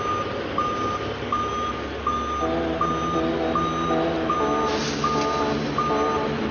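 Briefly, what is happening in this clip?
Warning beepers on heavy lifting and haulage equipment (a gantry crane and heavy-haul truck handling a train car).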